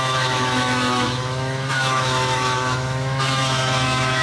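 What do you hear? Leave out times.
Zanon 160 T drum wood chipper running off a tractor's PTO with a steady hum.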